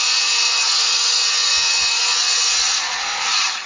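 Circular saw cutting through an engineered-wood (LP SmartSide) fascia board at the roof edge with a steady whine, then finishing the cut and winding down near the end.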